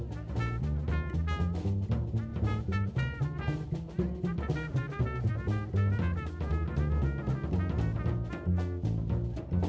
Borov gozdicek, Nova Gorica, Slovenia - Koncert, Trio slučaj
Trio Slučaj sestavljajo Urban Kušar, Francesco Ivone in Matjaž Bajc.